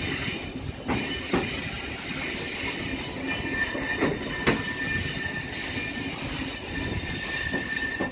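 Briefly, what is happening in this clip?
Railway coach wheels squealing on curved track as a train rolls slowly through a yard, heard from aboard, with irregular clicks and knocks over rail joints and points.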